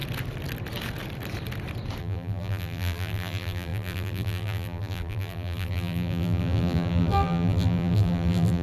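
Road traffic: car engines and tyres rumbling, getting louder about two-thirds of the way in, with a short car horn toot near the end.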